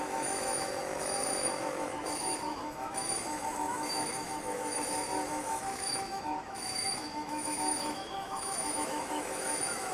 COUCOU LES NAUFRAGES ! La vielle roue et le marteaux - La vielle roue et le marteaux
…Vagabondage.. errance... quelques fois blackboulés..souvent marginaux... sois disant dingues ! Human Alarm... "chevaux de génies" et autres Chevaliers à la joyeuse figure…
observed with : ++>